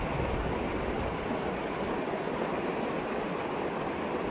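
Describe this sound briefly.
Creek rapids rushing steadily over rocks and boulders.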